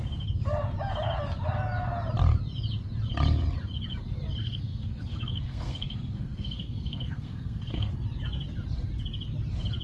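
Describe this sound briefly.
Farmyard chickens clucking.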